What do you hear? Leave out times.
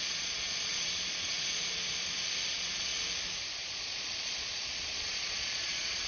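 Angle grinder's abrasive disc grinding the steel edge of a knife blade.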